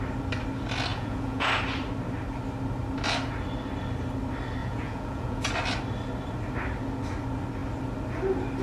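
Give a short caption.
A metal spoon and pan knock and clink against a plate as chili is spooned onto hot dogs.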